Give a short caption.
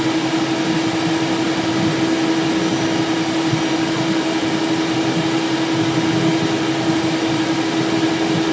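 Steady cockpit noise of a Cessna Citation Excel business jet taxiing, its turbofan engines at idle giving a constant hum with one strong held tone.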